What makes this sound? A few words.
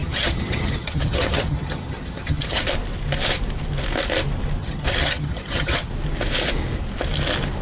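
puzzle cube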